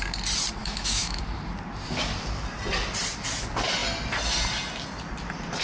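Aerosol spray-paint can hissing in several short bursts, three in quick succession at the start and more about two and a half and three and a half seconds in, with a low wind rumble on the microphone.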